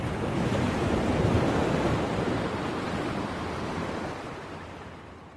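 Ocean surf: one wave rushing in, swelling over the first couple of seconds and then slowly fading away.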